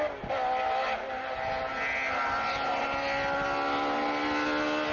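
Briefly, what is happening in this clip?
Hillclimb race car engines at full throttle, one car after another: the revs climb and drop back at each gear change.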